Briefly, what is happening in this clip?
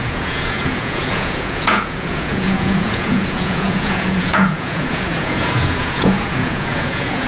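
Blade strokes peeling the skin off an unripe green papaya.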